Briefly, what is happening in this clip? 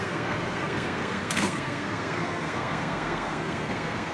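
Steady arcade din at a mini bowling lane, with several sharp knocks from the balls and lane.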